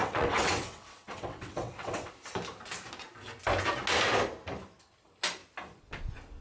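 Knocks and scrapes of a large flat board and work boots against an aluminium scaffold tower as it is climbed, with a longer, louder scrape about three and a half seconds in and a few lighter knocks after.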